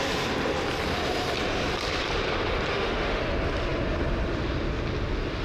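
Wind rushing and rumbling over a GoPro's microphone as its wearer skates, with the hiss of skate blades on the ice. Two sharp knocks come about one and a half seconds in.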